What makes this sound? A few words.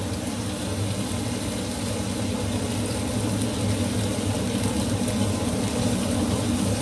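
frying pan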